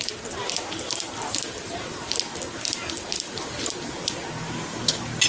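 Kitchen scissors snipping sticky boiled mochi in a paper box: a dozen or so sharp, irregular clicks as the blades close.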